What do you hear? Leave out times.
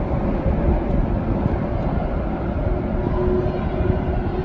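A Sydney Metro electric train passing, its traction motors whining and rising in pitch as it gathers speed over the rumble of wheels on rail.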